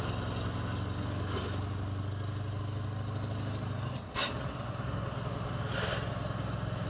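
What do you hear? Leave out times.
Scania R500 V8 diesel truck with a loud exhaust, heard from inside the cab while driving.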